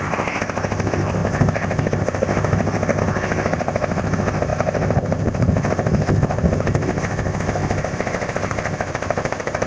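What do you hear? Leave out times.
Robinson R66 helicopter's main rotor beating steadily, with its Rolls-Royce RR300 turbine running, as it hovers low and settles onto its skids.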